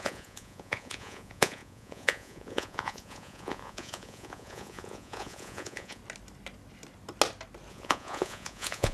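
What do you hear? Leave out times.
Plastic and cardboard toy packaging crinkling and being pulled and torn open by hand, with many irregular sharp clicks and snaps.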